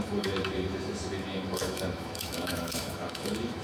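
Small plastic clicks and snaps of Gundam model kit parts being handled and the legs pressed into place, several sharp clicks spread through, one louder near the middle.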